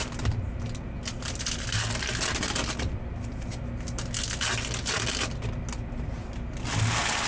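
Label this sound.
card packs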